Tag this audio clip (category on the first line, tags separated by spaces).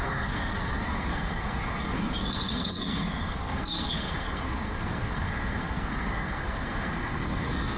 Soundscapes > Nature
alice-holt-forest soundscape field-recording meadow phenological-recording nature raspberry-pi natural-soundscape